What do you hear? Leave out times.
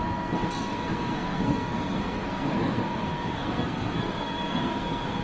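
Nagoya Municipal Subway 3050 series electric train running, a steady rumble of wheels on rail under a continuous high whine from its traction motor drive.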